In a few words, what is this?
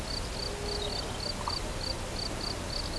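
cricket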